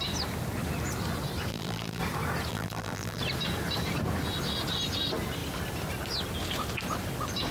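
House sparrows chirping and chattering around a seed feeder: many short, overlapping chirps scattered throughout.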